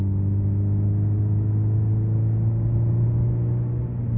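Suzuki Hayabusa's inline-four engine running steadily as the bike is ridden. Its pitch creeps up slightly, then dips briefly about four seconds in before holding steady again.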